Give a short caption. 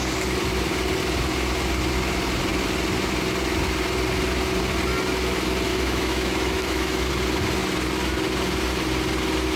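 Steady low machine hum with a constant mid-pitched tone, unchanging throughout, like a motor or engine running at an even speed.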